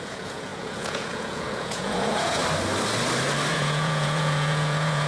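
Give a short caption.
Land Rover Defender's diesel engine revving up hard as the truck ploughs through deep mud.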